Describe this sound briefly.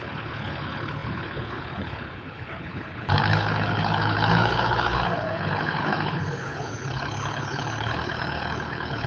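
Diesel engines of a JCB backhoe loader and a road roller running under load while the backhoe works to free the roller stuck in soft soil. The engine hum jumps abruptly in level and character a few times.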